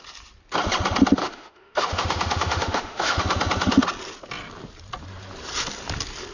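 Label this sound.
dirt bike engine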